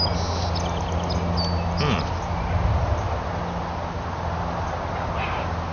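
Outdoor ambience: small birds chirping in short high notes, with a quick trill early, over a steady low hum.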